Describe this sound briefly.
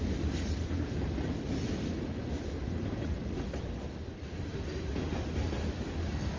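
Mixed freight train of covered hoppers, boxcars and tank cars rolling past: a steady rumble and clatter of steel wheels on the rails, with brief high-pitched wheel squeals now and then.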